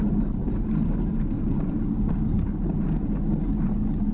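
Steady, loud low rumble of wind and road noise while riding along on a bicycle, with faint light clicks scattered through it.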